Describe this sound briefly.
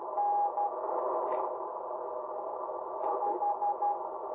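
Receiver audio from a homebuilt 1Watter QRP transceiver on the 40 m amateur band: steady band hiss with a Morse code (CW) signal keyed in groups of dots and dashes at one steady pitch.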